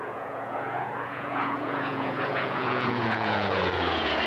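Propeller airplane flying past, growing louder, then its engine note dropping in pitch as it goes by about three seconds in.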